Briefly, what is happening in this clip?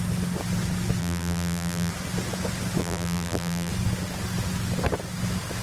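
Motorboat engine running steadily at towing speed, with the rush of the churning wake and wind buffeting the microphone.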